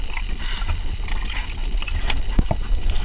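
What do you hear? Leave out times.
River water sloshing and gurgling close to the microphone, with a low rumble and scattered splashes and clicks.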